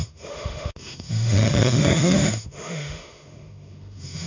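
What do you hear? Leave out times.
A person snoring in slow, regular breaths.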